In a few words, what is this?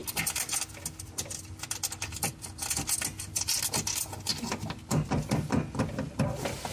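nut and bolt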